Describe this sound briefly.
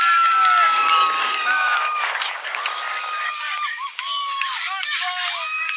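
Players and spectators cheering and shouting a goal.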